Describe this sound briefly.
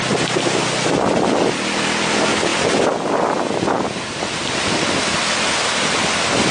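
Surf washing up over the sand in a steady rush, swelling a little louder a few times, with wind buffeting the microphone.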